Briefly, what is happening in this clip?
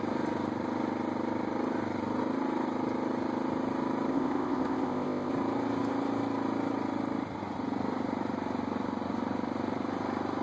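ATV (quad) engine running steadily while riding along a dirt trail, easing off the throttle briefly a few times.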